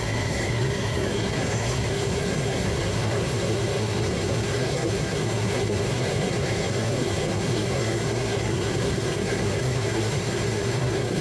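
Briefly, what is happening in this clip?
Single-engine floatplane's piston engine and propeller running steadily, heard from inside the cockpit.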